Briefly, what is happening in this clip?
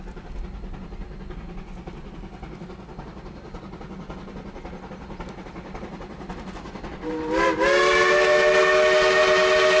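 Shay geared steam locomotive's chime whistle blowing a chord of several notes: a faint low rumble.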